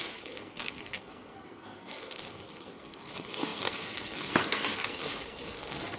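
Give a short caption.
Plastic packaging bags crinkling and rustling in irregular bursts as they are handled and opened.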